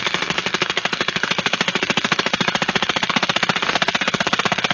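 Suppressed full-auto 5.56 AR-15-type rifle firing one long unbroken burst at about fourteen shots a second, fed from an MWG 90-round drum magazine that cycles without a stoppage.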